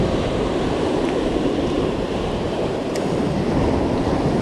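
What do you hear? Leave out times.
Ocean surf washing over a rocky shore, with wind rumbling on the microphone.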